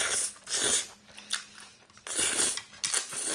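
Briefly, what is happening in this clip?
A person slurping noodles in about five loud pulls, close to the microphone.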